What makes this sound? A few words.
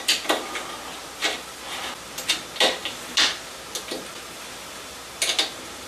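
Allen key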